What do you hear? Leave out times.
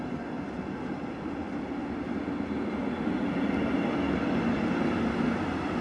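CFL double-deck electric train approaching and running past at speed, its rumble and rail noise growing steadily louder.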